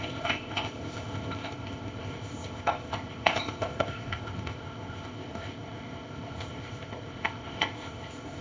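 Black plastic desk-lamp base being handled and turned over, giving a few light clicks and knocks, most of them in a cluster about two and a half to three and a half seconds in and two more near the end.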